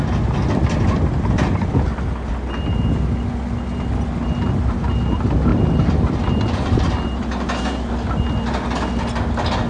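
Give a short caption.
Diesel engines of earthmoving machines, a bulldozer and dump trucks, running with scattered clanks and rattles.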